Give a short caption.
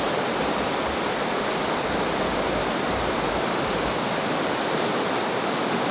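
Steady rush of a fast, shallow creek running over rocky riffles.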